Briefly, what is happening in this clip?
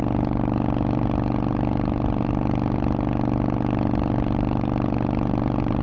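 Harley-Davidson Forty-Eight's air-cooled V-twin running through a Vance & Hines aftermarket exhaust at a steady engine speed, its pitch holding level throughout with no revving or gear changes.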